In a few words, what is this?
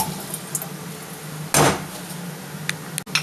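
coffee grinder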